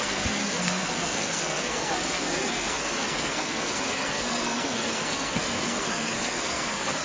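Heavy rain falling steadily on a grass field, a constant even hiss.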